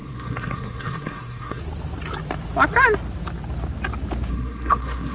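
A single sharp click from a handheld training clicker about four and a half seconds in, the marker that tells the horse he has done the right thing. Under it, a steady high trilling of insects.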